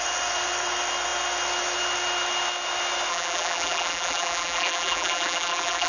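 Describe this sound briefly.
DeWalt cordless drill running flat out in its low-speed setting, boring an oiled pilot hole through steel: a steady whine at one constant pitch that starts suddenly.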